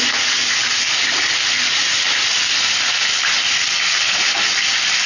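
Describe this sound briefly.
Turmeric-and-salt-rubbed prawns sizzling as they fry in hot oil in a nonstick kadai: a steady high hiss, broken by a few sharp clinks against the pan.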